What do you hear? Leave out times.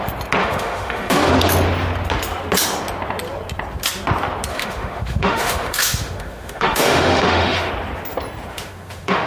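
Repeated gunshots.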